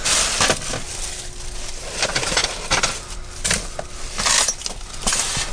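Hands rummaging through dumpster trash: plastic bags and wrappings rustling and crinkling, with clinks and clatter of glass and other small items, in irregular bursts. A faint steady hum runs underneath.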